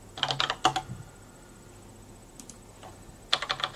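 Computer keyboard keys tapped in two quick runs: a burst of keystrokes about half a second in, and another near the end.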